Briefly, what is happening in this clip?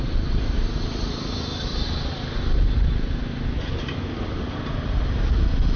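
Blackpool Flexity 2 tram gliding past at close range.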